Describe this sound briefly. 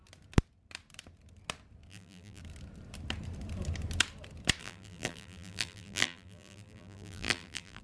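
Wood logs burning in a fireplace.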